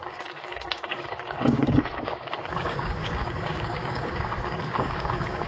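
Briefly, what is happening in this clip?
Kimchi stew bubbling at a steady boil in a wide pan.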